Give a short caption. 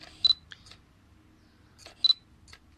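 Fujifilm X-Pro1 with an XF 35mm f/1.4 lens autofocusing.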